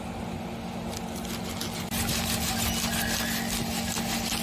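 Moulding sand pouring into a flask of stacked steel rings while a sand mould is built, making a gritty patter of many small ticks from about two seconds in. A steady low hum runs underneath.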